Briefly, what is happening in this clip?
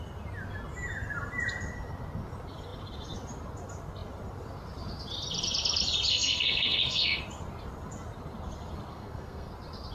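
Wild birds calling in the surrounding trees.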